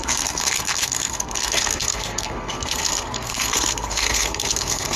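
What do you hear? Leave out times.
Foil wrapper of a hockey card pack being torn open and crinkled by hand.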